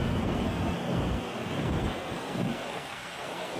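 Wind buffeting the phone's microphone: a rough, gusty rumbling rush that surges and eases every second or so.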